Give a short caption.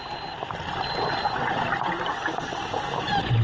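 Underwater sound around a scuba diver: a steady hiss of water with scattered sharp clicks.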